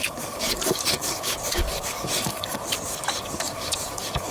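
Raw chicken pieces being turned by hand in buttermilk in a stainless steel bowl: scattered faint clicks and small knocks, the loudest near the end.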